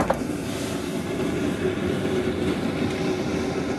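A few light knocks as a hand taps the car's steel door sill, over a steady low hum that runs on throughout.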